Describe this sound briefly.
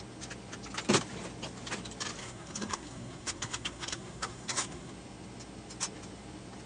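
Sped-up rustling and crinkling of brown packing paper and newspaper pulled out of a cardboard box.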